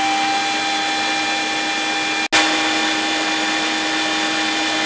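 Electric stand mixer's motor running steadily with a steady whine, its beaters creaming margarine in the bowl. There is a sharp click about two and a half seconds in.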